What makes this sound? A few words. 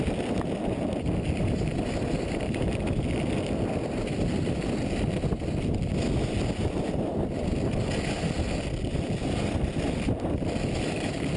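wind noise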